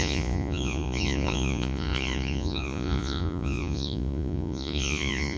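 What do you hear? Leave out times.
Small birds chirping.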